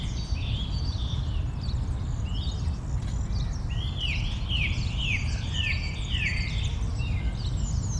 Friedhof Columbiadamm, Berlin, Deutschland - cemetery, spring ambience
cemetery, Friedhof Columbiadamm, Alter Garnisonsfriedhof, spring ambience, many bird live here.
(Sony PCM D50, DPA4060)
Berlin, Germany, 19 April